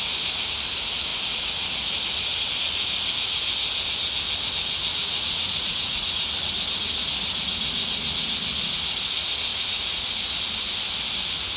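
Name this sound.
insects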